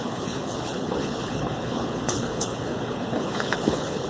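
Steady hum of indoor room noise, like a fan or air conditioning, with a few faint clicks about halfway through and near the end.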